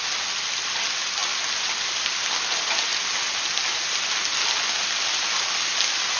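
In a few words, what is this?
rain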